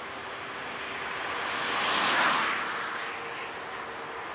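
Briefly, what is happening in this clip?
Jet engine noise from a Boeing 777 freighter's GE90 engines on final approach, heard at a distance as a steady rush with faint steady tones.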